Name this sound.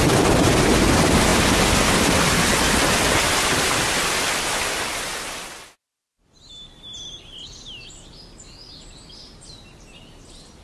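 rain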